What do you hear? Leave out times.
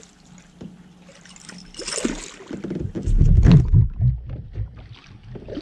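Hooked bass splashing and thrashing at the water surface while being played to the boat, in about six separate bursts.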